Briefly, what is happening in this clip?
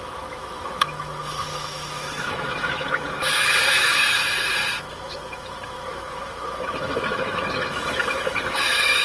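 Scuba diver breathing through a regulator underwater, in a slow even rhythm.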